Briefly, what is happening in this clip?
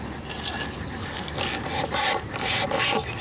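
Cutlery and dishes clinking, scraping and knocking at irregular intervals, with a few sharper clinks that ring briefly.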